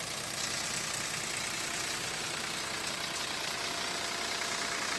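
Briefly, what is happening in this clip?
Tractor-driven groundnut thresher running steadily under load, its noise blended with the Farmtrac 45 HP tractor's diesel engine as groundnut vines are fed into the machine.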